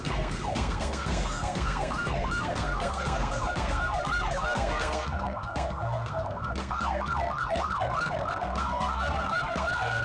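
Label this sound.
siren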